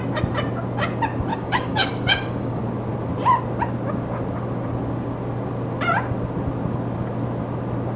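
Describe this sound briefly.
Quaker parrot (monk parakeet) mimicking hysterical laughter.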